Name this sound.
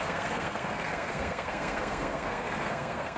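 train horn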